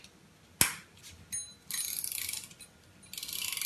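Scissors snipping jute twine with one sharp click about a second in, then a brief metallic ring as the steel scissors are set down on the wooden table. Two short bursts of fast rattling follow, each about half a second long.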